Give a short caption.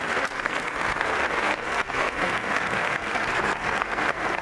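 Audience applauding.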